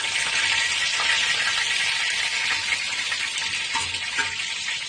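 Chicken pieces frying in hot oil in a steel disco (plow-disc pan): a steady sizzle that eases off slightly toward the end.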